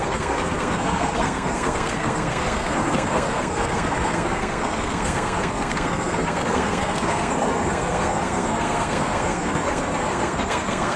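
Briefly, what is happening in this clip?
Steady wind rushing over a microphone held out of a moving Indian Railways passenger coach's window, mixed with the train's running noise on the track.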